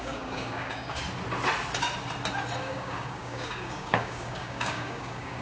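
A steel ladle clinking against a stainless steel pot as broth is scooped out and poured into a bowl: a handful of scattered metallic clinks over a steady low hum.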